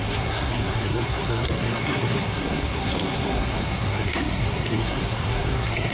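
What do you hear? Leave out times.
Small lake waves lapping at the shore, a steady low wash with scattered light splashes and drips.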